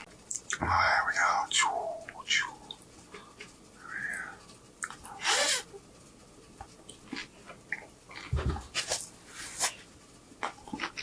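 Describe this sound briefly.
Close-miked mouth sounds of a man chewing a consommé-dipped birria taco, with scattered sharp clicks at irregular intervals.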